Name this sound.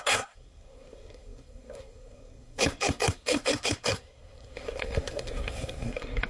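airsoft gun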